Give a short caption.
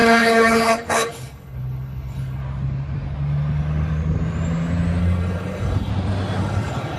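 Heavy road traffic with trucks passing.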